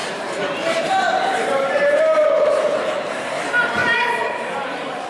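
Voices shouting in a large echoing hall, loudest in one long drawn-out shout about one and a half seconds in, over a background of spectator chatter.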